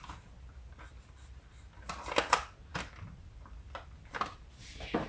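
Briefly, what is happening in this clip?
Marker pen writing on glossy gift wrapping paper, in short scratchy strokes.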